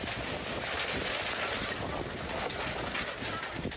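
Wind buffeting the microphone: a loud, steady rush with a low rumble.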